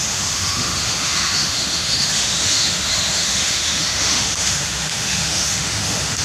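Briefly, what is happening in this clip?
Outdoor background: a steady low rumble under faint, short high chirps.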